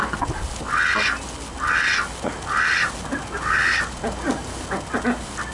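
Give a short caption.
White domestic duck calling: a run of quick, soft calls.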